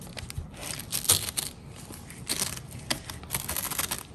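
VacuVin plastic pineapple slicer being pushed and twisted down into a pineapple, its blade rasping and crunching through the fruit's flesh in about four irregular bursts of scraping.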